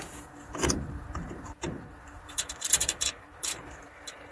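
Scattered light clicks and taps of a clear plastic fuel sampler pressed against an aircraft wing's fuel sump drain valve, drawing off a fuel sample to check it for water, with a few soft handling thumps.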